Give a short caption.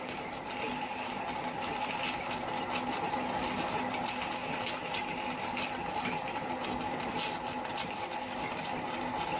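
Miniature live-steam locomotive's injector being tried.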